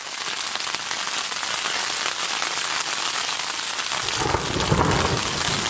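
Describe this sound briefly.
Thunderstorm: a steady hiss of heavy rain.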